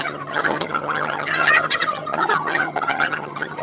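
Several people talking over one another at once in a busy room, a jumble of voices that is loudest around the middle.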